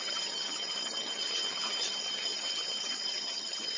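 Cassava perkedel (fritters) deep-frying in hot oil in a wok over medium heat: a steady sizzle, with a faint steady high-pitched whine underneath.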